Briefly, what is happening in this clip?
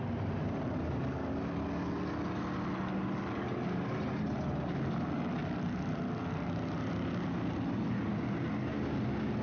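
A field of V8 race cars running laps together, many engines droning at overlapping pitches that drift up and down without a break.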